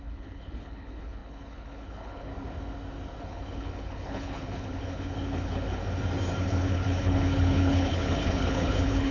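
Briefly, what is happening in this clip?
GBRf Class 66 diesel locomotive with an EMD two-stroke V12 engine.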